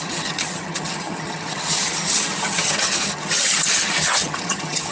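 Sheets of paper sliding and rustling as they are moved around on a desk, quiet at first, with the loudest rustle a little before three and a half seconds in and a short sharp scrape near the end.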